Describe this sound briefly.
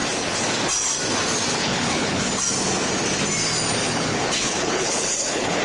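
Double-stack intermodal container train rolling past at close range: steel wheels clattering steadily over the rails, with a high-pitched wheel squeal that comes and goes.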